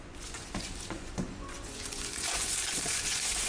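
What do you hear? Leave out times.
Plastic bubble wrap crinkling and rustling as hands handle and pull at it, with scattered sharp clicks.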